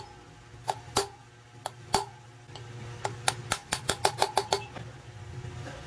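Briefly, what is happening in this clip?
Hammer striking an open-end wrench used as a drift against the wheel bearing in a motorcycle wheel hub: sharp metal-on-metal strikes with a short ring.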